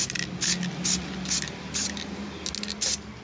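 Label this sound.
spray paint can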